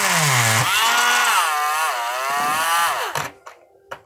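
Cheap rotary tool with a diamond ball burr grinding into a stone under water. It is pushed hard, so its motor bogs toward a stall: the whine drops sharply in pitch, then wavers up and down under the changing pressure. It stops abruptly about three and a half seconds in.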